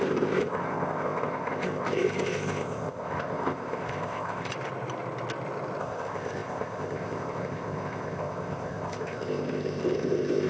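Drill press running steadily while a center drill cuts starter holes in a steel bicycle frame tube for water bottle bosses.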